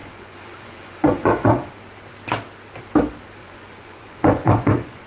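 Sharp knocks on a wooden desktop, about ten in irregular clusters of one to three, as a red lory and a person's hand play on the desk.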